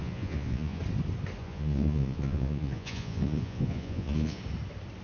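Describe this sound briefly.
Wind buffeting a phone's microphone in uneven low gusts.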